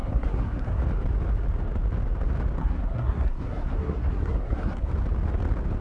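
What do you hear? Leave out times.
Steady wind rumble on the microphone over a riding scooter's engine and road noise, with no change throughout.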